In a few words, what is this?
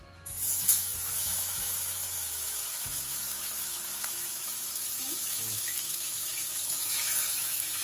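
frying fish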